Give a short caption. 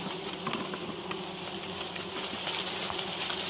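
Giant honeybees buzzing in a steady hum, with scattered sharp snaps and clicks over it.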